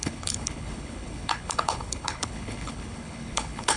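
Small precision screwdriver tightening the fan screws on a metal receiver case: scattered light clicks and ticks, a quick run of three about halfway through and the sharpest click near the end.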